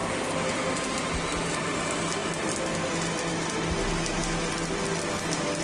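Stick (shielded metal arc) welding on a pipe: the electric arc crackling and sizzling steadily, with a steady low hum beneath it.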